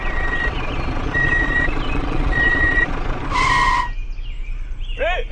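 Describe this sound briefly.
Vehicle reversing alarm sounding short, evenly spaced beeps over a steady engine rumble.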